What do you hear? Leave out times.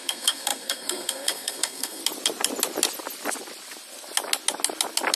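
Hammer blows on the retaining-wall timbers.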